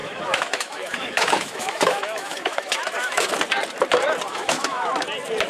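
Rattan weapons knocking against wooden shields and armour in a crowded melee: many sharp, irregular cracks and knocks, several close together, over a background of voices.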